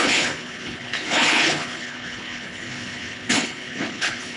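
Manual cup screen-printing machine: the squeegee scrapes across the screen mesh in two rasping strokes, followed by sharp clicks of the machine's screen frame and cup holder.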